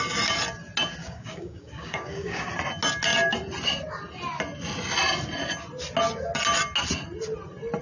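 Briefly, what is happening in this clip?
Long-handled metal spoon scraping and scooping through cooked rice in a large metal pot, making repeated irregular rasping scrapes and clinks against the pot. The chana pulao is being turned over after twenty minutes of dum cooking.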